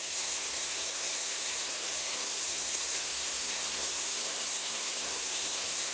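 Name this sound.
small waterfall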